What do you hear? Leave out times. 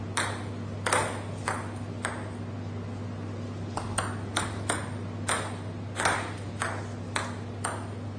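Table tennis ball clicking off racket and table as short side-backspin serves are played one after another: many sharp, light clicks in quick groups, over a steady low hum.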